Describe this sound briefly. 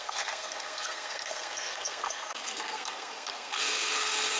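Wood being handled, with scattered knocks and clicks.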